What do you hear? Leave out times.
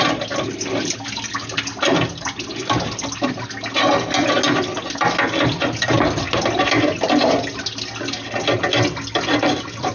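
Flare nut wrench on the transmission cooler line fittings at the radiator, working them loose: irregular metallic clicks and knocks of the wrench on the fittings.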